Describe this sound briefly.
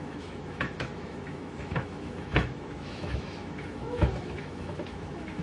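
Cheese being grated by hand on a metal box grater standing on a wooden cutting board.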